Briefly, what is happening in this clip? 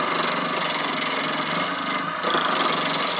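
A few light clicks and knocks as a rough wood blank is fitted on the lathe.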